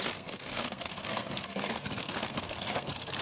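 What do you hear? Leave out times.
Supercharged V8 boat engine with open headers running loud and steady, with a dense crackle from the exhaust.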